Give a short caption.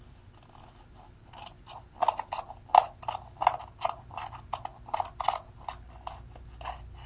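A scissor tip scraping and crumbling pressed powder blush out of its plastic compact: runs of quick scratchy strokes and sharp clicks.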